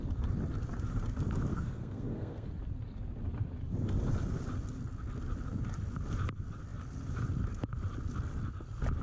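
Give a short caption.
Yeti SB150 mountain bike descending a dirt trail at speed: wind rushing over the microphone and tyres rumbling on the dirt.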